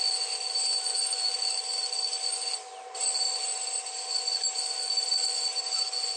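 Angle grinder grinding the rough torch-cut steel edge of a wheel rim's centre hole, a steady whine with grinding hiss that drops away briefly about two and a half seconds in.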